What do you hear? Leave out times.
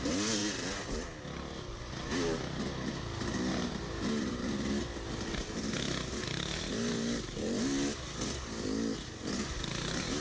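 Yamaha YZ dirt bike engine being ridden hard on a rough trail, its revs rising and falling again and again with quick throttle changes.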